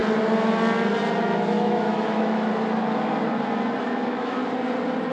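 Four-cylinder dirt-track race cars running together as a pack, a steady engine drone that slowly gets quieter.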